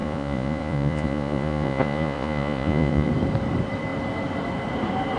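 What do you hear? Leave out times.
ÖBB Talent electric multiple unit pulling out of the station: a steady electric whine that rises in pitch as it speeds up, getting louder.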